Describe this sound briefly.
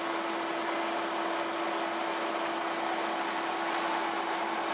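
Fishing vessel's deck machinery running steadily while the purse-seine net is hauled aboard: a loud mechanical drone with a constant hum at one pitch.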